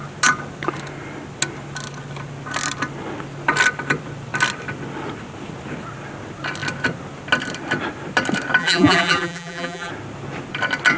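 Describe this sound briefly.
Metal clicks and clinks of a jaw-type gear puller being fitted onto a rear brake rotor, its jaws knocking against the rotor and wheel studs as it is positioned to pull off the stuck rotor.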